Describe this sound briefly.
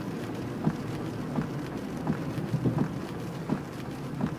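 Raindrops hitting a car's windshield and roof in many quick, irregular ticks, heard from inside the cabin over the steady low hum of the engine and tyres on a wet road.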